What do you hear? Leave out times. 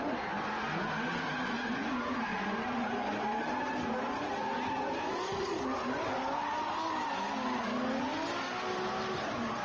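Two drift cars sliding in tandem, their engines revving up and down constantly at high revs, with tyres screeching and skidding through the corners.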